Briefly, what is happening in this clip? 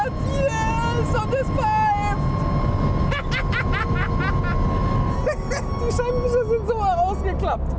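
Cabin noise of an Aston Martin Vantage F1 Edition at about 295 km/h: its twin-turbo V8 with heavy wind and road noise.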